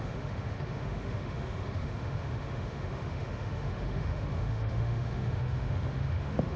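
Steady road and engine rumble heard from inside the cabin of a moving car, mostly low in pitch. It cuts off abruptly near the end.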